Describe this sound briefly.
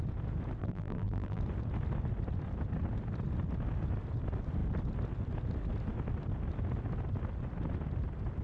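Steady, loud wind noise buffeting the microphone of a camera on a moving car, over the rumble of tyres on the road at speed.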